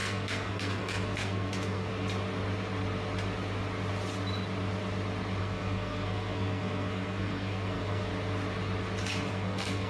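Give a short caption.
Steady machine hum.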